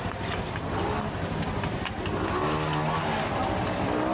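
Chopstick clicking against a metal ladle as it stirs bubbling sugar syrup for dalgona honeycomb candy, over a steady low hum and voices in the background.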